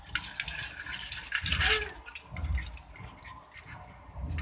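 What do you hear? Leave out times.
Live crabs being stirred by hand in a basin of shallow water: irregular splashing and sloshing, with shells and legs scraping against the basin, coming in uneven bursts with two longer, louder spells.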